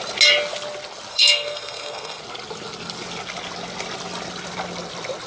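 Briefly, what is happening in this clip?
Water trickling from a fountain spout into a stone trough, faint and steady. Three sharp clicks with a short ring stand out.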